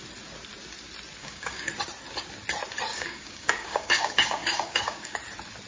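A utensil stirring a wet mixture of diced tomato, onion and olive oil in a bowl. It starts about one and a half seconds in, with irregular clinks and scrapes against the bowl.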